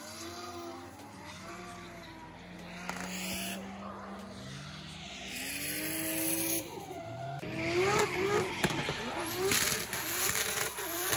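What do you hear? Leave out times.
Drift cars sliding sideways: engines revved hard with the pitch repeatedly rising and falling, over the hiss of tyres squealing and skidding.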